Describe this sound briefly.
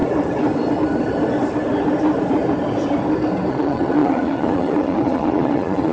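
Airliner cabin noise during the descent: engines and rushing air make a loud, steady noise with a constant hum.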